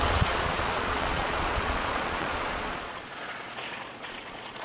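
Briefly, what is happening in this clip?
Steady rushing of a creek's running water.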